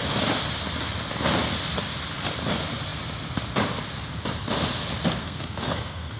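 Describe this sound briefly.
Water poured from a pot onto hot campfire embers, hissing and sizzling as it turns to steam, with scattered small pops.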